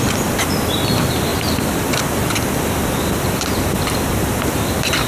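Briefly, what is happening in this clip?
Spoon stirring in a small metal cooking pot of thick lentil soup, with irregular clinks and scrapes against the pot, over a steady hiss from the canister gas stove burning under it.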